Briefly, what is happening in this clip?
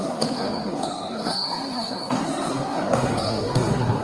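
Basketball game in play: sneakers squeak again and again on the court floor, mixed with the thuds of the ball bouncing.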